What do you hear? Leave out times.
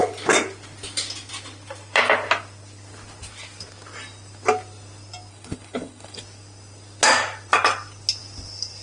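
Metal pans being handled and set down on a glass hob and worktop: scattered knocks and clinks of cookware.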